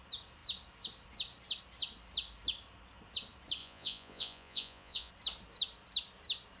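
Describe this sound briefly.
A baby chick peeping: short high notes that slide downward.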